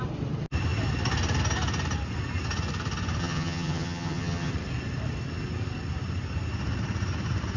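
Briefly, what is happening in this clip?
Small gasoline engines of Tomorrowland Speedway cars running as the cars drive around the track, a steady engine drone.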